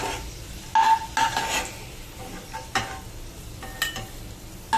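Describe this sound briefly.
Steel ladle scraping and clinking against a metal kadai and a small steel bowl while ghee-roasted raisins are scooped out: about a dozen irregular sharp strokes, each with a short metallic ring.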